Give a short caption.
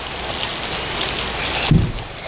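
A dog working at a plastic cracker package with its mouth and paws.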